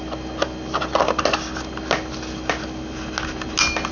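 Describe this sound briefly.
Small clicks and taps of plastic and metal as a Sigma 10-18mm F2.8 lens is handled and twisted onto a Sony E-mount camera body.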